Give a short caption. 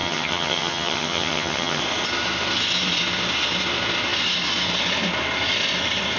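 A hand turning chisel cutting a wooden spindle as it spins on a wood lathe: a continuous scraping, rasping cut with no breaks, over a steady low hum.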